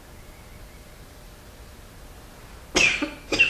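Two coughs in quick succession near the end, over a faint steady hiss of room tone.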